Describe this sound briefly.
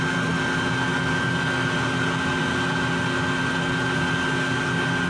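Bee vacuum running steadily, air rushing through its corrugated hose as it sucks honey bees off the comb, with a steady high whine from the motor.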